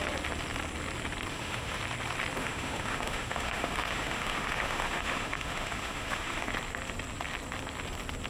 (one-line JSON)
{"title": "San Sebastian De Buenavista-San Zenon, San Zenón, Magdalena, Colombia - rodando en bicicleta", "date": "2022-04-29 07:09:00", "description": "Rodando en bicicleta por las calles en tierra de El Horno", "latitude": "9.27", "longitude": "-74.43", "altitude": "19", "timezone": "America/Bogota"}